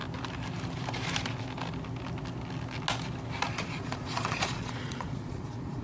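Side cutters snipping the staples that hold items into toy packaging: one sharp snip about three seconds in, then a few lighter clicks, with plastic packaging crinkling as it is handled.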